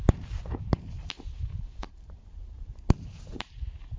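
Fireworks going off: about six sharp cracks at irregular intervals over a steady low rumble.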